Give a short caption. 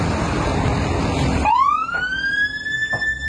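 Ambulance siren wailing in slow cycles, each rising quickly, holding.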